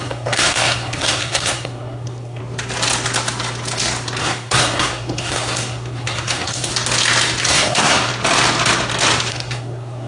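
Plastic mailer packaging and a stringer tank top rustling and crinkling in irregular bursts as the garment is taken out and handled, with a sharp snap about four seconds in. The rustling stops about nine seconds in.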